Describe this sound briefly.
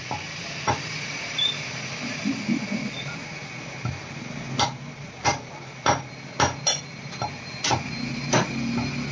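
Heavy butcher's cleaver chopping bone-in mutton on a wooden chopping block.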